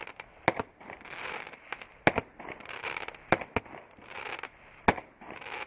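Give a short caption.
Firework battery (64-shot cake) firing green comets and coloured bouquets.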